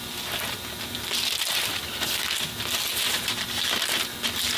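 Bible pages being turned and flipped through, a string of papery rustles and crinkles, busiest in the middle.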